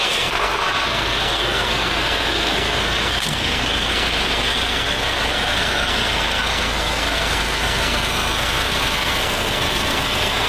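Heavy truck's diesel engine idling steadily, with a single click about three seconds in and a short hiss of air near the end.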